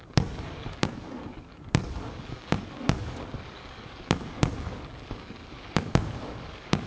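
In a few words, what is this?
fireworks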